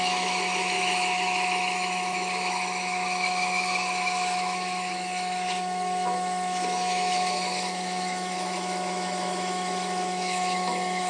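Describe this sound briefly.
Band saw running and ripping lengthwise through a wooden board: a steady machine hum with a constant higher tone over the hiss of the blade cutting.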